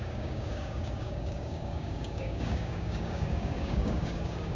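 Steady low rumble and hum inside a Kawasaki C151 train car as it stops at the platform and its doors open, with a few short clicks and knocks about halfway through.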